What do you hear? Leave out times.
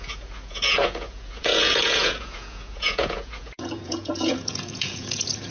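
A steel bowl scraping and clattering on a wooden floor as a cat paws at it, in a run of short bursts.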